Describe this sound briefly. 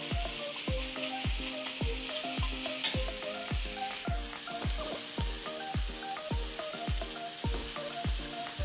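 Sliced okra sizzling in hot oil in a metal wok while a metal spatula stirs and scrapes it against the pan.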